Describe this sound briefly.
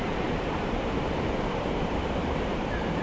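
Steady rushing of a flowing river.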